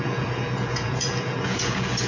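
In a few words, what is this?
glass bowl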